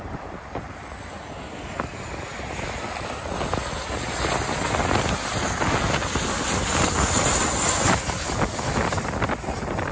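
Jet engines of a WestJet Boeing 737 on landing approach: a broad rushing roar that swells to its loudest as the airliner passes close overhead, about five to eight seconds in. Wind buffets the microphone, most of all near the end.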